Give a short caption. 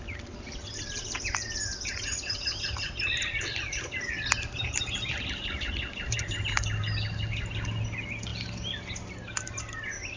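Several songbirds chirping and trilling, call after call, over a faint steady hum. Scattered sharp clicks come from a gray squirrel cracking bird seed at the feeder.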